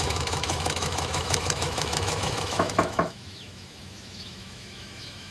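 Sewing machine stitching fabric: a fast, even run of needle clicks that ends with a few louder clicks about three seconds in.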